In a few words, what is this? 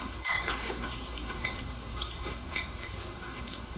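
cutlery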